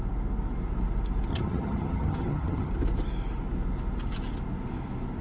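Steady low rumble of a car being driven, heard from inside the cabin, with a few faint light ticks.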